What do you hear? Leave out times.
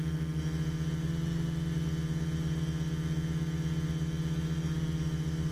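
Multirotor drone's electric motors and propellers running in flight: a loud, steady buzzing hum, heard close up from the camera mounted on the craft.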